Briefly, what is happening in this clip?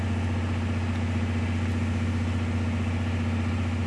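JNR DE10 diesel-hydraulic locomotive's V12 diesel engine idling with a steady, deep hum that does not change in pitch or loudness.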